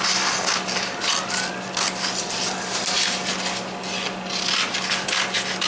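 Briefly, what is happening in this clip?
Scissors cutting through stiff pattern paper: a run of short, crisp snips with paper rustling, as a sleeve pattern is slashed into strips.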